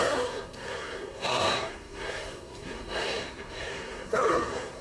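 A man breathing hard through the effort of lifting, a short forceful breath about every one and a half seconds in rhythm with his reps, the strongest a little after four seconds in.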